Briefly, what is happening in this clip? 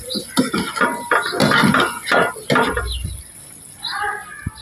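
A metal spoon scraping and clinking against a steel wok as a thick bitter gourd and meat curry is stirred, in irregular knocks.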